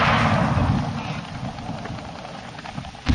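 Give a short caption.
Firework shell reports.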